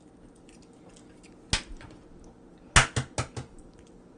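An egg being knocked against a hard edge to crack its shell: a single sharp knock, then about a second later four quick knocks in a row.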